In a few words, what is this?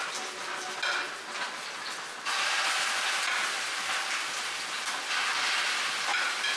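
frying pan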